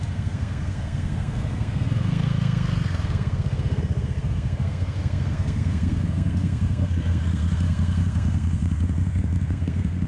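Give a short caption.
Motorcycle engine running under way.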